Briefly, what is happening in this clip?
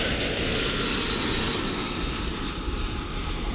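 F-35A Lightning II jet engine (Pratt & Whitney F135 turbofan) on the runway.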